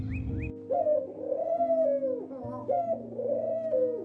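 Feral rock pigeons cooing: two drawn-out coos that swell up and fall away, about two seconds apart. They follow a brief run of high falling chirps that cuts off under a second in.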